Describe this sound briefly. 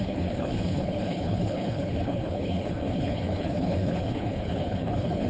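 Steady rush of air over the canopy of a motorless Schweizer 1-34 sailplane gliding low on final approach: a dense, even low rumble with no engine.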